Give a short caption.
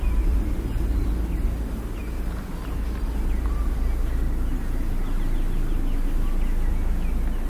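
Outdoor ambience: birds chirping faintly now and then over a steady low rumble.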